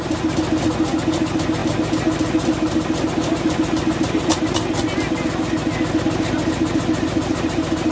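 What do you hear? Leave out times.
Vintage tractor engine idling at a steady, even beat.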